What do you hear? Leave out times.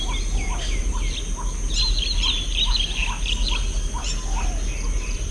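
Several birds calling and chirping.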